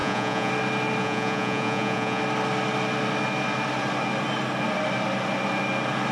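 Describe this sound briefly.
Steady mechanical drone from construction and renovation machinery running inside an office building, several steady hums layered over a hiss.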